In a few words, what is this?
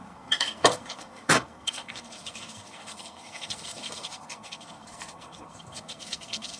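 plastic wrapping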